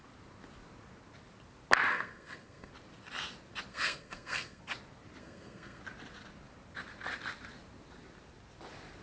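Rubber slide sandals dropped onto a stone-tiled floor with one sharp slap about two seconds in. A run of quick scuffs and slaps on the tiles follows as they are stepped into, then a few short sandal steps near the end.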